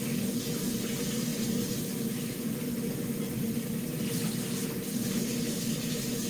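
A steady low mechanical hum that holds the same pitch and level without a break.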